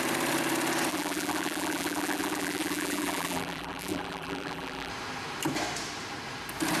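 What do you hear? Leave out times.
Industrial big-bag (FIBC) sewing machine running in spurts as woven bag fabric is fed through it.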